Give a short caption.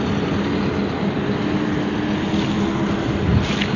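Heavy goods truck's diesel engine running at low speed as the loaded truck pulls along and turns, a steady low drone with road traffic noise. A few short sharp sounds cut through it.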